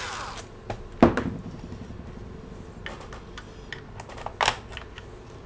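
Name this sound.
electric screwdriver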